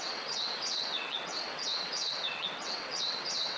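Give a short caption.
Male pied flycatcher singing.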